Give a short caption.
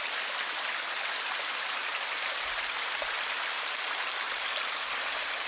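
Small forest brook babbling steadily: a gentle, even rushing and splashing of running water.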